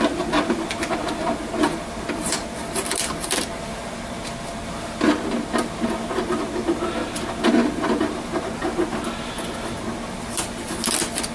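Shipping tape being peeled off the plastic case of a document scanner, with crackling and scattered sharp clicks, the loudest cluster near the end and another a little after two and a half seconds in.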